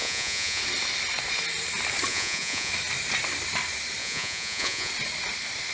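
Steam locomotive hissing steadily as it rolls slowly past, over a low rumble, with a few faint clicks along the way.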